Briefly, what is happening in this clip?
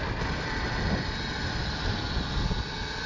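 Wind rushing over the microphone while riding a KTM Freeride E-XC electric enduro bike.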